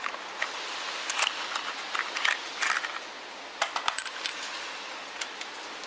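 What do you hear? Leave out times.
Scattered metallic clicks, taps and clinks of hands and tools working at a small motorcycle engine's cylinder head during a spark plug change.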